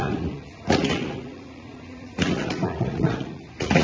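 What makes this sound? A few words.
dance footwork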